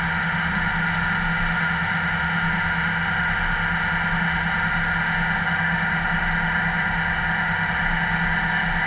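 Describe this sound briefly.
Okuma MULTUS U4000 multitasking machine milling with a small end mill: a steady, high-pitched whine made of several held tones over a low hum.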